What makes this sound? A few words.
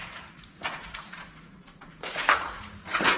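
footsteps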